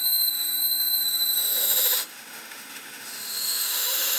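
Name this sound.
metal machining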